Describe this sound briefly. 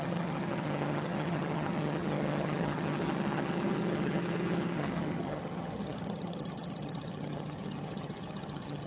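Wind machine running: a motor's steady hum under the rush of a large fan.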